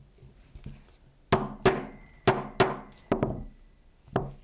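A brass mallet striking a steel dapping punch in a steel dapping block: a run of about six sharp metallic strikes, each with a short ring. The strikes dome a small copper disc into a bead cap.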